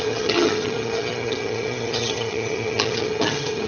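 Handfuls of crushed grapes being scooped from a steel bowl and dropped into a ceramic jar: scattered soft clicks and wet pats. A steady electrical hum runs underneath and is the most prominent sound.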